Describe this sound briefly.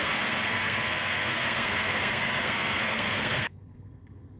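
Steady low hum of a car engine idling, heard from inside the car's cabin.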